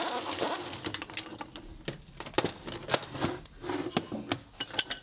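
Irregular sharp metal clicks and clinks from a screw-type bearing puller being worked on a Subaru R180 differential carrier to pull off a carrier bearing, with a denser rattle in the first second.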